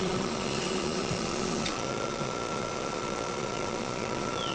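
Backhoe loader's diesel engine running steadily, heard from the cab, as the hydraulic boom and stick move; a higher steady whine joins about two seconds in, just after a single click.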